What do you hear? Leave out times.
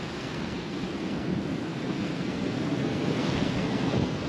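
Heavy surf from big storm swells breaking and washing up the beach, a loud continuous rush that swells and eases as each wave comes in, with gale-force wind buffeting the microphone.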